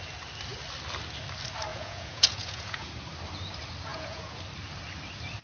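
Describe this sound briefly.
Scattered small clicks and rustles of hands handling chilies and plastic bags, over a steady outdoor background.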